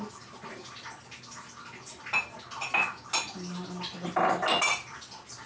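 Kitchenware clattering as dishes, pots and utensils are handled and set down on a counter: a handful of sharp metallic clinks and knocks, with a quick cluster of them about four and a half seconds in.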